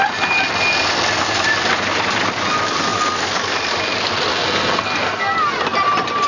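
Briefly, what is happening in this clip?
A miniature railway locomotive's engine running steadily at the platform.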